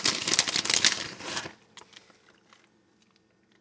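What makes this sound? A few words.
packaging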